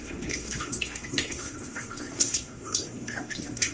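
Cooking oil pouring in a steady stream from a plastic bottle into a heated metal pan, splashing and trickling as it pools.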